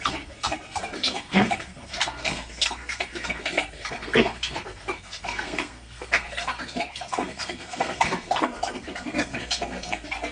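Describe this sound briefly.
Pigs eating feed from a trough: a rapid, irregular run of wet smacking and chomping clicks.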